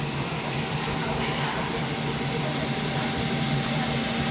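Steady low mechanical hum with a thin, steady whine above it and a noisy hiss, unchanging throughout; it sounds like a fan or motor running at a food stall.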